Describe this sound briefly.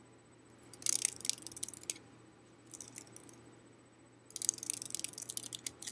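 Folding hand fan being opened, closed and flicked.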